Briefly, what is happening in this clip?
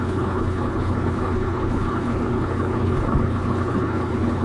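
Steady low electrical hum.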